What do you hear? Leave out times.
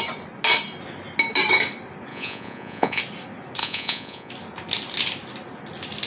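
Cutlery clinking and scraping against a bowl of noodles while the noodles are picked out of the minced pork, in scattered clinks with a brief ring.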